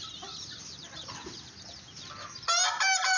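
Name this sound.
chicken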